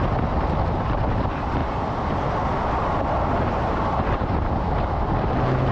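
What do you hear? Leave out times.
Car engine at speed on a race track, buried under heavy wind and road noise.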